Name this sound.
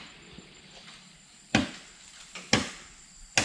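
machete chopping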